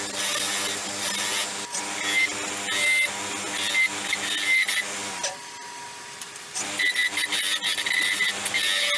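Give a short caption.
Turning tool cutting the bottom of a spinning bowl blank of resin and stabilized dog treats on a lathe: a steady scraping, shaving hiss over the lathe's motor hum.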